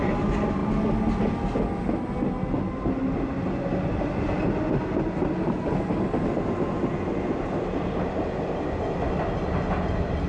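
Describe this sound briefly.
Comeng electric suburban trains running along a station platform: wheels clattering on the rails and the electric motors whining, their pitch gliding as the train moves.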